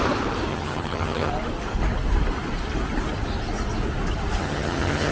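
Gentle sea waves washing onto a sandy beach, with wind rumbling on the microphone.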